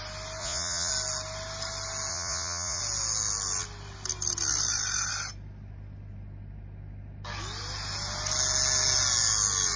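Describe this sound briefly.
Handheld angle grinder working a steel pipe end in short passes: bursts of grinding hiss against the metal, with the motor's whine falling away each time the trigger is let go and the disc spins down. A steady low hum runs underneath.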